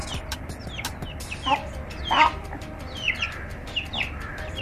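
Domestic chicks peeping: many short, high cheeps that slide downward, repeating throughout, with a couple of louder calls about two seconds in.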